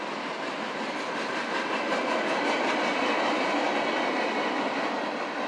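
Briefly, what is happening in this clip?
Freight cars of a long passing train rolling by, with the steady rumble and clickety-clack of steel wheels over the rail.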